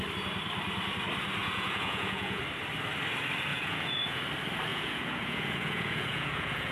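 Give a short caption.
Scooter and motorcycle engines running at low speed as the two-wheelers idle and creep in, a steady low rumble.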